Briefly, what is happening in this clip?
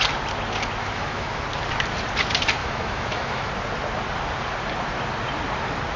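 A bird calling.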